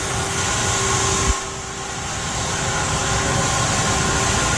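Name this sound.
machinery hum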